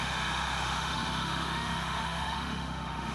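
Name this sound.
engine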